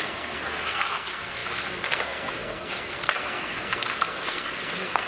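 Ice hockey play on a rink: skates scraping and hissing on the ice, with scattered sharp clacks of sticks and puck, the loudest a little past halfway.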